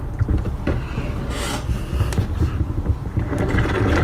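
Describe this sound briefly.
Homemade toy washing machine rinsing: a small motor turning the drum with a steady hum while water and wet clothes slosh inside.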